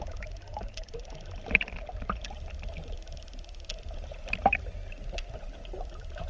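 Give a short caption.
Muffled underwater sound picked up by a camera held below the sea surface: a steady low rumble and hum, with many short sharp clicks and pops scattered throughout.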